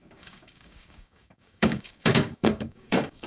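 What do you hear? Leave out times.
Hardcover books being picked up and set down in a small room.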